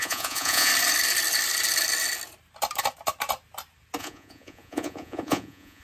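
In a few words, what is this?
corn kernels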